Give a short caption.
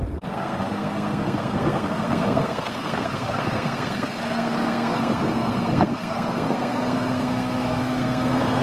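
Kymco MXU 300 quad's single-cylinder engine idling steadily.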